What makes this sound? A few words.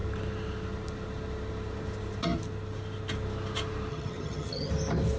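chisel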